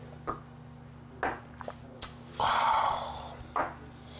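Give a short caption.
A shot glass of soju clinks down on a table, with a few other light clicks of tableware.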